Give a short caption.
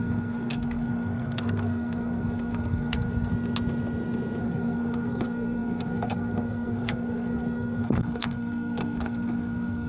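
Scattered clicks and light knocks of hands and parts being handled in a car's engine bay during reassembly, over a steady low hum.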